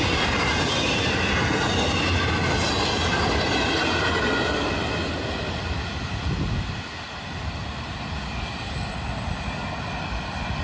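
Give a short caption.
Freight train's intermodal flatcars rolling past on steel wheels, with a wavering high squeal from the wheels on the rails.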